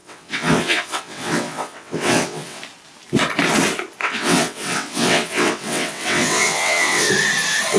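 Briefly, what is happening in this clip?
Quick, irregular rubbing strokes of a handheld lint roller over sofa upholstery and a blanket.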